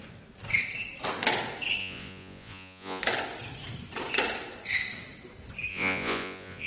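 Squash rally: the ball knocks sharply off the rackets and the walls, about one or two strikes a second, with short squeaks of court shoes on the wooden floor in between.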